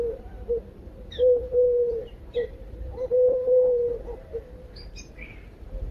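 Dove cooing in three phrases of low, steady notes about every two seconds, with a few short higher chirps from small birds in between.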